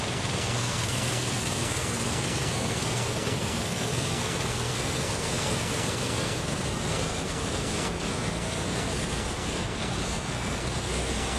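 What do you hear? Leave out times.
Go-kart engine running hard, heard from an onboard camera, its pitch shifting as the throttle is worked through the lap.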